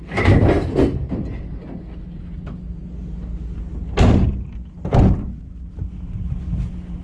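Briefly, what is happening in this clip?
Iron chairs being loaded into the back of a cargo van.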